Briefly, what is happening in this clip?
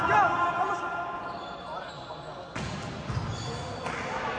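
Indoor volleyball rally in an echoing sports hall.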